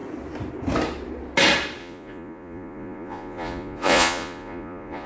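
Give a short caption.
Aluminium tin box being handled: the metal lid clanks open and plastic toys clatter against the tin, about six sharp knocks.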